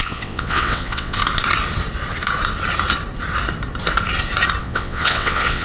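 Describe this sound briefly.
Stainless-steel sev press (hand-held sev maker) being assembled: its perforated disc fitted into the metal cylinder and the parts turned and handled, giving irregular metallic clinks, scrapes and rattles.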